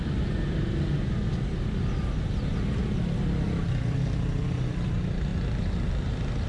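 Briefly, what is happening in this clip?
Steady city street traffic noise: a low, even rumble of passing motor vehicles.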